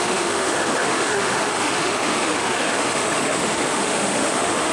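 Steady cabin noise inside a Boeing 777-300ER airliner: the even rush of its jet engines and airflow, with faint steady tones running through it.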